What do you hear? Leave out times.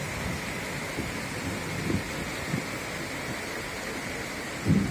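Heavy rain pouring down steadily.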